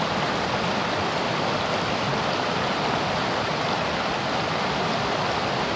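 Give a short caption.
Creek water rushing over rocks.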